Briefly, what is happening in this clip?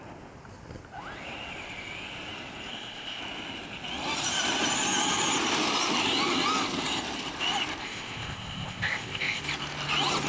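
Radio-controlled monster truck driving over a dirt yard, with loud surges of motor and tyre noise as it speeds about.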